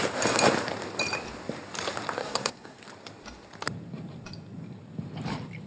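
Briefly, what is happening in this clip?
Clothing rustling and a glass vodka bottle being handled, with crinkling and crackling and a few small clicks.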